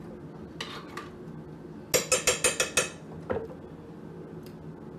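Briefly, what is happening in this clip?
A metal spoon scraping and clinking while scooping grape jelly into a slow cooker.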